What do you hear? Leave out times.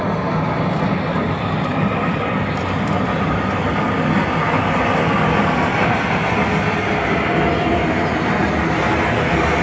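A large wheeled street-theatre machine moving through a crowd, a steady mechanical rumble, with crowd chatter underneath.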